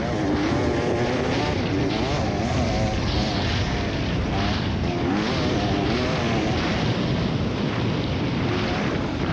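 Dirt bike engine running hard under the rider, its pitch rising and falling over and over with the throttle through the track's jumps and turns.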